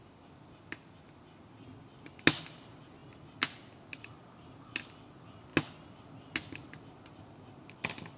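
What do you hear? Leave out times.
Wood fire crackling in the firebox of a maple-sap evaporator.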